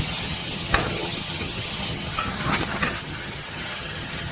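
A spatula stirring a horse gram stir-fry in a metal pan, the food sizzling, with a few sharp taps of the spatula against the pan about 1, 2.3 and 3 seconds in.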